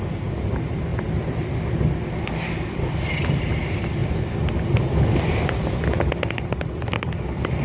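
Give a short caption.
Steady engine rumble and road noise of a van driving slowly through town, heard from inside the cabin.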